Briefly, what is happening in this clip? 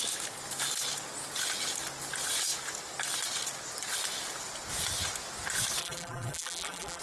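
Fiberglass measuring tape being pulled off its open reel and laid out on the ground.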